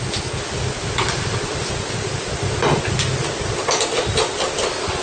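Light, scattered clicks and ticks of a precision screwdriver picking up tiny screws and driving them into the frame of a Samsung Galaxy Note 2, with one sharper click about halfway through.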